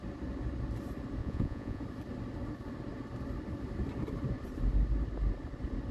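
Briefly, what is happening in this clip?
Engine and road noise of a car in slow city traffic, heard from inside its cabin: a steady low rumble with a faint steady whine.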